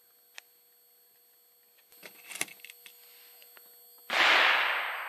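Original Remington Old Model Army percussion revolver: a few light clicks, then a quick run of clicks as the hammer is cocked and the cylinder turns. About four seconds in comes a single loud black-powder shot whose echo fades over a second or so.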